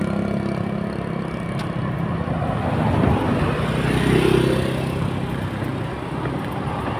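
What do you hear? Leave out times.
Road traffic passing close by.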